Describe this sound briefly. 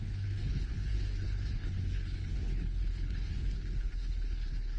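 Motor vehicle engine running.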